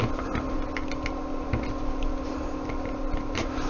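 Light, irregular clicks and taps of tweezers and fingers setting tiny cleat and valve parts into a model ship's deck, with a faint steady hum behind.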